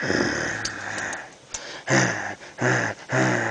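Chihuahua puppies growling as they play-fight: one long growl, then three short ones in quick succession in the second half.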